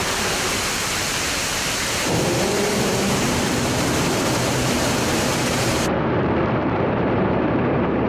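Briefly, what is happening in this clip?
Korean launch vehicle's 7-tonne-class liquid-propellant rocket engine firing in a ground hot-fire test: a very loud, steady roar that starts abruptly.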